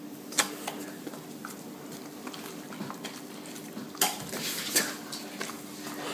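A few faint, sharp clicks and smacks, the loudest about half a second in and about three and a half seconds in, over a low steady hum.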